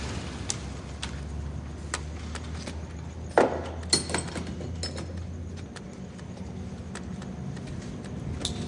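Low steady room hum with scattered small clicks and knocks of objects handled on a wooden table, and a sharp clack about three seconds in followed by a second one half a second later. The hum stops about two-thirds of the way through.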